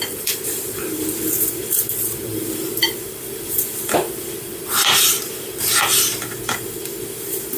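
A knife cutting strawberries on a plastic cutting board: three sharp taps of the blade on the board, between about three and a half and five and a half seconds in, the middle one loudest, with soft handling scrapes before them and a faint steady hum under it all.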